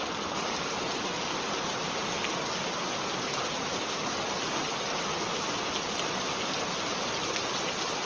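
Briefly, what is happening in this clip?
Steady hiss of rain and fast-flowing muddy floodwater.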